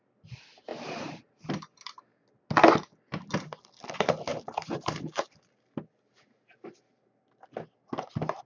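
Cellophane shrink wrap being torn off a sealed cardboard trading-card hobby box and the box being opened: crinkling plastic and cardboard rustles in irregular bursts. A sharp knock about two and a half seconds in is the loudest sound.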